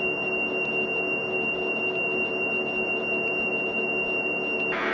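Commodore program tape's lead-in tone: a steady, high-pitched pure tone a little under 3 kHz. About five seconds in it gives way to the rougher data signal of the file header.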